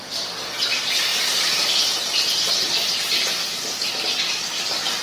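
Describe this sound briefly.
Seasoned catfish pieces going into a pot of hot canola oil, the oil sizzling loudly.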